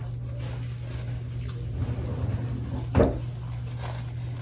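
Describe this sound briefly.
Small handling sounds at a desk: rustling and tearing with scattered sharp clicks.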